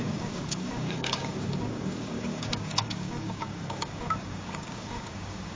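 Singer 201K sewing machine being handled: a scatter of light, irregular metallic clicks as the fabric is set under the presser foot, over a low steady hum.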